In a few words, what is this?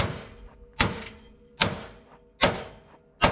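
hammer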